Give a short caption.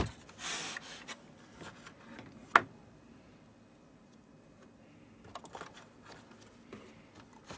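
Handling noises of objects being moved about.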